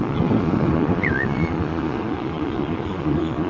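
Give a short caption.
Steady waterside ambience: a low hum and rumble under wind noise.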